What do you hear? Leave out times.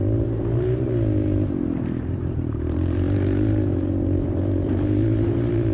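Dirt bike engine being ridden hard, its pitch climbing and falling with the throttle.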